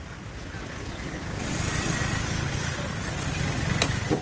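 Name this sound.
vehicle, knife chopping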